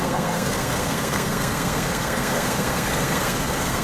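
Mazda RX-8's twin-rotor rotary engine running steadily at speed, heard from inside the cabin mixed with road and wind noise.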